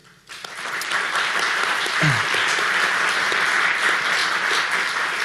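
Audience applauding. The clapping starts about half a second in after a brief pause and holds steady.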